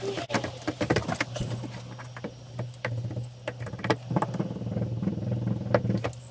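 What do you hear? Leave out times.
Foundry green sand being packed and rammed into a small wooden flask with a wooden rammer.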